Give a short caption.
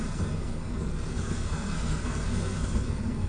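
Komatsu PC210 excavator's six-cylinder diesel engine running steadily as a low, even rumble, heard from inside the operator's cab.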